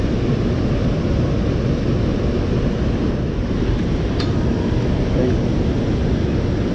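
Steady rush of white water pouring through a dam's spillway into the river below, an even, unbroken noise. A single faint short click a little past halfway.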